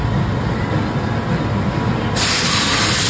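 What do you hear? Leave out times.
Vekoma Boomerang steel shuttle roller coaster train rumbling along its track through the loop, with riders screaming. It goes quieter while the train is held up the spike.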